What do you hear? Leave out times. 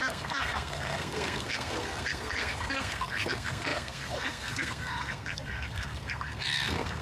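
Ducks quacking repeatedly in irregular bursts.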